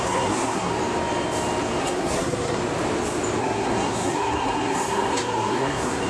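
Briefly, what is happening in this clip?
Passenger train rolling along a station platform, heard from outside a coach's window: a steady rumble of wheels on rail, with scattered clicks from rail joints and thin squealing tones that shift in pitch.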